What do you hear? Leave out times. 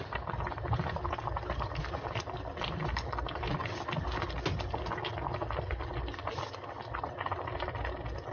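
Kimchi stew bubbling at a steady boil in a wide pan.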